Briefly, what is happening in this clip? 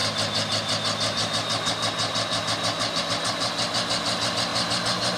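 Massey Ferguson 1130 pulling tractor's diesel engine idling.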